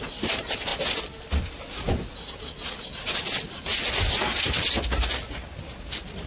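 Black granite slab pieces handled on a newspaper-covered floor: a few sharp knocks as stone is set down, then a scraping rub as a slab is slid into place about three and a half seconds in.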